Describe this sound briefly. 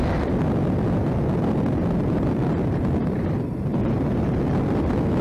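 Loud, steady wind buffeting on the microphone of a camera riding on a moving motorcycle, mixed with the bike's engine and road rumble.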